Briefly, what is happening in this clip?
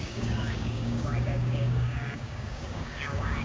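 Ford Explorer SUV engine running as the vehicle moves off.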